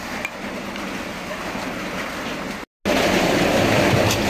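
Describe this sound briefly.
Metal ladle and spoon clinking now and then against a glass bowl and a ceramic pot as noodle soup is served, over a steady hiss of rain.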